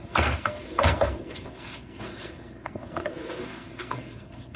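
A few soft knocks and clatter of cookware being handled, two in the first second or so and one near the end, with quiet room sound between.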